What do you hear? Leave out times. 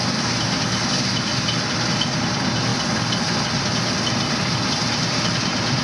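Bizon Z056 combine harvester at work, its engine and threshing machinery running with a steady mechanical din.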